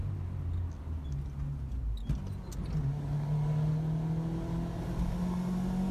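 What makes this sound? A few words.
car engine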